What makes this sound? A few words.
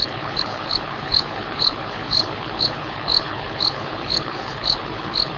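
cricket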